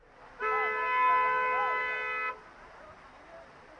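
A horn blown once, a steady held note lasting about two seconds, over continuous outdoor background noise.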